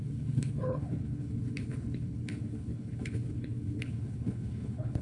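Scattered short, sharp clicks and pops, about seven over a few seconds, from a plastic bottle of Suave Kids 3-in-1 shampoo as it is squeezed and thick liquid squirts out into a bowl.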